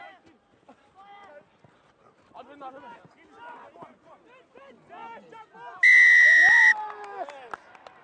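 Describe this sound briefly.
Referee's whistle.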